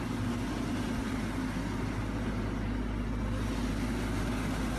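Electric mist humidifier running with a steady motor hum and airy hiss, the hiss growing stronger about three and a half seconds in.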